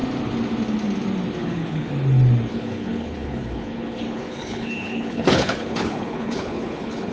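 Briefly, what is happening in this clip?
BN T2000 tram braking to a stop.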